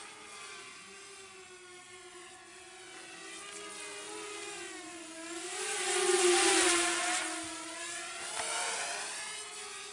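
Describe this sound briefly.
Walkera F210 FPV racing quadcopter buzzing in flight, its motor-and-propeller pitch wavering with the throttle.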